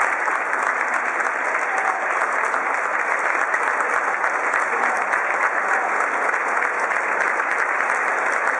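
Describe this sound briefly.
Audience applauding steadily.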